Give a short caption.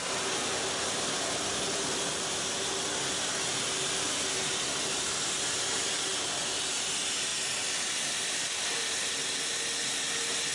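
High-frequency welded pipe mill running on test: a steady, dense machine noise from the drives, forming rolls and moving steel strip, with a hiss over it.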